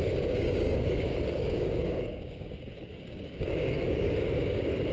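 Hot air balloon's propane burner firing overhead in two long blasts, a steady roar broken by a pause of a little over a second about two and a half seconds in, heating the envelope before lift-off.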